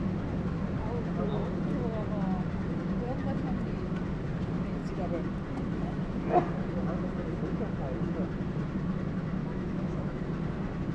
Schiffshebewerk Niederfinow - the city, the country & me: ship enters boat lift
ship enters boat lift
the city, the country & me: september 5, 2010